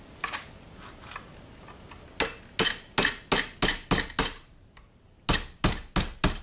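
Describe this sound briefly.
Hammer tapping a steel punch to drift a tight-fitting rear sight into the dovetail of a 1911 pistol slide held in a vise. A few light clicks.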